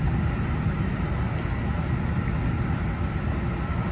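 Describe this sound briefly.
A JR Central 313 series electric train running at speed, heard from the cab: a steady rumble of wheels on rail with a faint whine, and a few light clicks.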